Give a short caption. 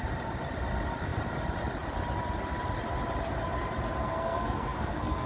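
Pacific National diesel freight locomotives passing slowly close by: a steady heavy engine rumble with the running noise of the train, slowly growing a little louder.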